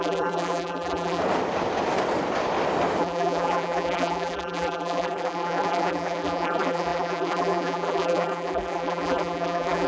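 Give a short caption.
Passenger train carriage rolling steadily over a steel truss railway bridge, heard from an open carriage window: a loud, continuous noise of wheels on rail and the ringing steel structure, with faint irregular clicks.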